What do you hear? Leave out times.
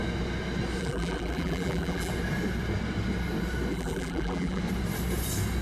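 Steady mechanical running noise of a moving vehicle: a low drone under an even rushing noise, with several faint steady whining tones above it.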